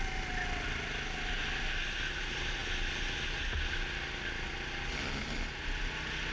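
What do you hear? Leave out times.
Go-kart engine running at racing speed under a steady rushing noise, its pitch rising and falling through the corners.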